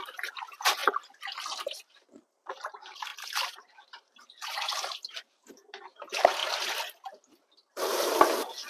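Water splashing and sloshing in a plastic basin in a steel sink as hands rub and rinse pak choy, in short irregular bursts. Near the end the tap runs into the basin for a moment.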